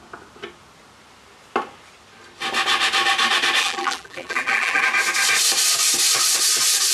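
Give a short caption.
Mahogany being sanded by hand with 220-grit sandpaper: quick back-and-forth rasping strokes, in three stretches.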